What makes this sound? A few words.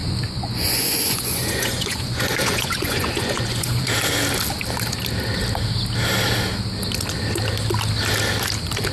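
gold pan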